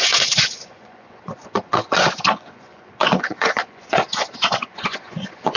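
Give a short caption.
A sealed box of trading cards being handled and opened by hand: crinkling of plastic wrapping and rustling, scraping cardboard, in irregular crackling bursts with scattered clicks, over a faint steady hum.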